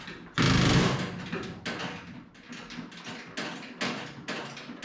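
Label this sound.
metal parts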